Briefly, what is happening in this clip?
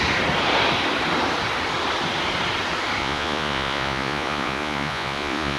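Jet airliner climbing out after takeoff.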